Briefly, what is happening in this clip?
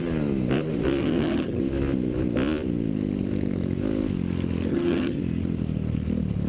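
Honda CRF 250R motocross bike's four-stroke single-cylinder engine heard from on board, revving up and dropping back again and again as the rider shifts and throttles through the track, over a steady rush of wind noise.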